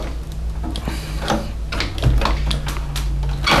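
The metal internal chassis of an iMac G3 Rev. A sliding out of its plastic case, with scattered scrapes and clicks and a loud knock near the end.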